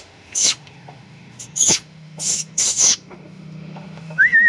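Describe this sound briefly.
A run of about eight sharp, high chirps.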